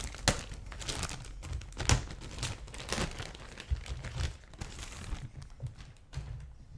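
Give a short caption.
Clear plastic kit bag crinkling and rustling as plastic sprues are handled and pulled out of it.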